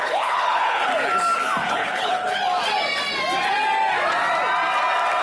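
Concert crowd cheering and whooping, many voices shouting and yelling over one another at a steady, loud level.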